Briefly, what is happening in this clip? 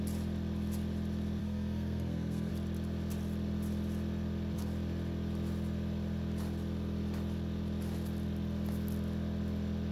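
Portable generator running steadily.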